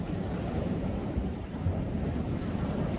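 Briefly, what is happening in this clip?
Surf breaking and washing up the beach, a steady rushing noise, with wind buffeting the microphone.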